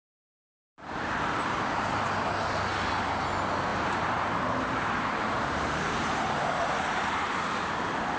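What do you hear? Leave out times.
Airbus A340-313's four CFM56 jet engines at climb power as it climbs out after takeoff.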